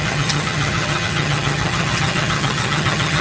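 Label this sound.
excavator engine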